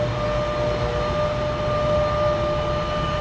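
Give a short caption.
BelAZ 75710 mining dump truck, driven by two MTU 16-cylinder diesel engines with electric drive, running past under load.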